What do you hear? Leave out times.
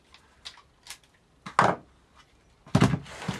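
Hand work on a solid-body electric guitar's strap button hardware: several sharp clicks and knocks.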